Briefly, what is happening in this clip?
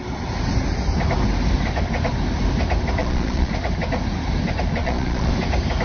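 Frecciarossa 1000 high-speed electric train passing through a station at speed: a loud rush of wheels on rail with repeated quick clacking as the wheelsets run over rail joints.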